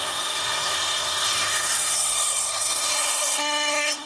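Router table running with a round-over bit, a steady whine, while the corner of a maple box is fed past it. The bit cutting the wood adds a hissing rasp for about two seconds in the middle. The sound drops away a little after four seconds.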